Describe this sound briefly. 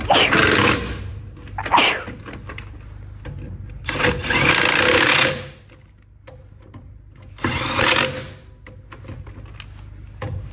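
Cordless drill spinning lug nuts on a car's steel wheel through a socket extension, in about six short runs with pauses between them.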